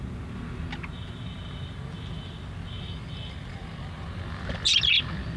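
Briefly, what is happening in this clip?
Budgerigars chirping.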